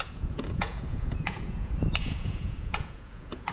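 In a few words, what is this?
wind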